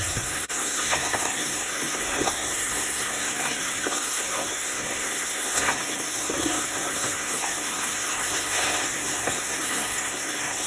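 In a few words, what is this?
water tap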